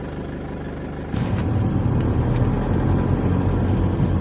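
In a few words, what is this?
car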